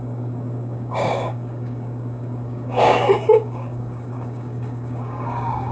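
A woman gasping and breathing hard in shock, muffled by hands over her mouth: one short gasp, then a louder outburst about two and a half seconds in that ends in a sharp peak. A steady low hum runs underneath.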